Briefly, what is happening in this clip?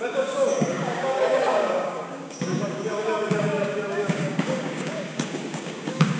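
A basketball game in a large gym: the ball being dribbled in a series of short knocks on the court, under players' and coaches' voices, with the hall's echo.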